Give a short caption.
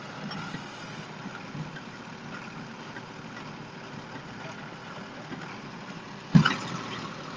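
Tractor engine running steadily at a distance while pulling a small square baler in a hay field.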